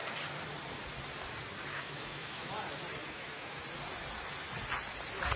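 Insects, crickets or similar, trilling steadily in one unbroken high-pitched buzz, with a higher, fainter hiss coming in about halfway through and a few faint crackles near the end.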